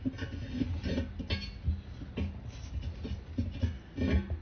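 Irregular metal clinks and knocks as the two halves of a split-rim military truck wheel are fitted together over the wheel studs.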